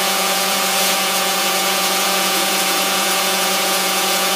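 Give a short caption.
A faint, steady hum over an even hiss, with no distinct events.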